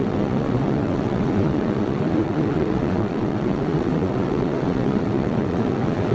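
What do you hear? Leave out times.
Metro Cammell EMU subway train.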